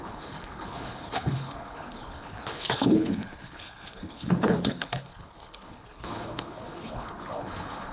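Potato wedges tipped from a steel bowl into a metal roasting tray, landing in two bursts of thuds and knocks about a second and a half apart.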